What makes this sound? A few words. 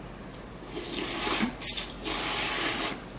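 noodle slurping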